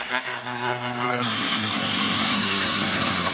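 Valmet/Valtra farm tractor diesel engines running flat out while pulling a weight-transfer sled. First comes a steady engine note, then after a cut a second tractor whose engine pitch slowly sinks as it lugs down under the growing load of the sled.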